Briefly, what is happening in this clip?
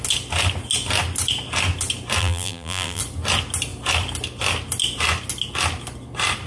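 Hand-held manual can opener cutting around the lid of a steel tin can.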